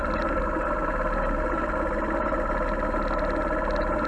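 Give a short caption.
Honda ATC70 three-wheeler's small single-cylinder four-stroke engine running steadily under way.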